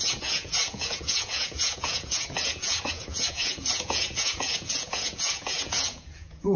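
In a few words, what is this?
hand plane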